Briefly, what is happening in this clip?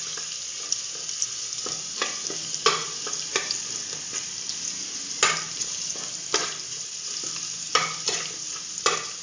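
Chopped garlic sizzling in hot oil in a metal pot, a steady hiss, while a ladle stirs it.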